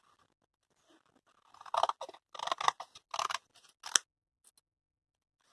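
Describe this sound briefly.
Scissors snipping through folded blouse-pattern paper in quick runs of cuts.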